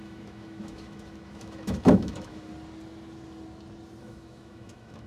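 Steady hum of a truck-mounted timber crane running, heard from inside its cab, with one loud heavy wooden thump about one and a half seconds in as a timber mat of roughly 800–900 kg is set down onto the stack.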